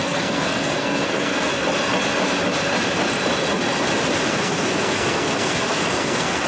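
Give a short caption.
A long freight train's tank cars and covered hoppers rolling past close by: a steady, loud rumble of steel wheels on the rails, with clicking as the wheels pass over the rail joints.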